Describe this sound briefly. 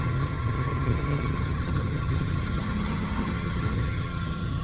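Motorcycle engine heard from the rider's seat, rising in pitch under throttle and dropping back several times as the bike accelerates and eases off through bends, over a heavy, steady rumble of wind on the microphone.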